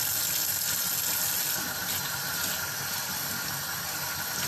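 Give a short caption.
Kitchen tap running steadily into a stainless steel sink, the stream splashing on the steel basin as it is rinsed.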